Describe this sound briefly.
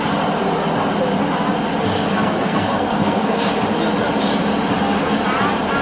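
Train rolling slowly out of a station, heard from inside the carriage at an open door: a steady running rumble of engine and wheels on rail.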